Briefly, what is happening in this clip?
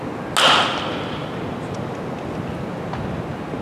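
Baseball bat hitting pitched balls in batting practice.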